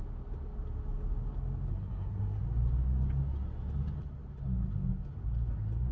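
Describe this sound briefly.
Low rumble of a car's engine and road noise heard from inside the cabin as it drives.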